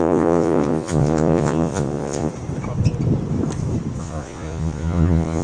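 Outdoor field ambience: wind rumbling on the microphone throughout, with faint, indistinct voices in the distance.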